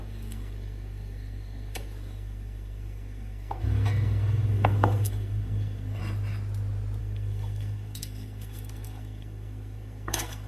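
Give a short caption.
Metal kitchen utensils clinking and knocking against a plastic cutting board while boiled octopus is handled and cut.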